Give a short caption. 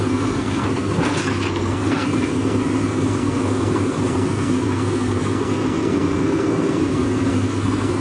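Diesel engine of a Manitou TLB 844 backhoe loader running at a steady pitch while its backhoe arm works the bucket.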